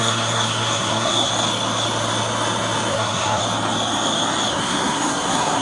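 Handheld butane torch burning with a steady hiss, its flame played over a wet acrylic paint pour to bring up cells.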